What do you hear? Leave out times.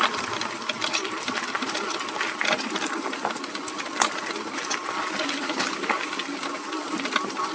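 Gunai MX25 electric bike riding along a bumpy dirt trail: a steady electric-motor whine over tyre and rolling noise, with scattered sharp clicks and rattles from the bike going over bumps.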